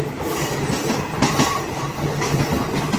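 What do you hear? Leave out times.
Thai rapid train 102's passenger carriage running along the track, heard at an open carriage window.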